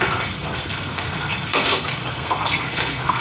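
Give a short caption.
Chicken pieces cooking in spice paste in an aluminium wok, a steady sizzle, with a few sharp clinks and knocks as the pieces are turned and a ladle strikes the wok.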